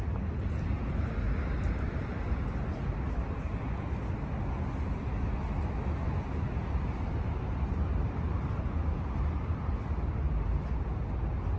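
Steady city traffic: a constant rumble and hiss of cars on a wide street, with no single vehicle standing out.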